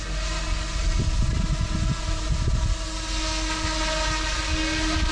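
Steady whine of an RC helicopter's brushless main motor and rotor in flight, a constant pitched hum with several overtones; the model is flying inverted. Irregular low rumbles of wind on the microphone come and go.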